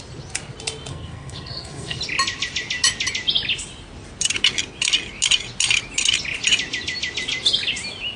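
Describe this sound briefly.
Small birds chirping and trilling again and again, with a few light clinks of a metal spoon against a ceramic bowl.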